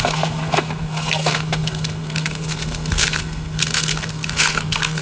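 Foil wrapper of a 2011 Panini Prestige football card pack crinkling and tearing as it is ripped open by hand, in a run of sharp crackles, loudest near the end.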